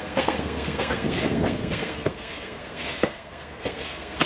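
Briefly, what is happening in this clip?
Passenger train coaches running over the rails, heard from on board.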